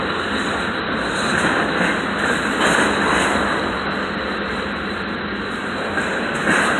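Freight train cars rolling past on the track: a steady rushing noise of steel wheels on rail that swells a little about two and a half seconds in and again near the end.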